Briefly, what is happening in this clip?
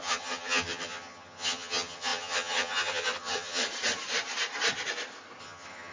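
Kitchen prep sounds while sliced raw beef is seasoned in a glass bowl.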